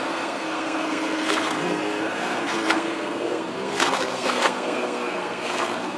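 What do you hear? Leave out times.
Kawasaki X2 two-stroke personal watercraft engine running out on the water, its pitch rising and falling as the rider throttles through turns.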